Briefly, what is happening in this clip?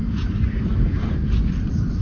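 Wild birds calling over a steady low rumble.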